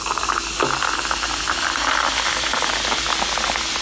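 Izze sparkling blackberry drink fizzing in a freshly poured glass: many small crackles from bursting bubbles over a steady hiss, thinning out to a soft fizz near the end.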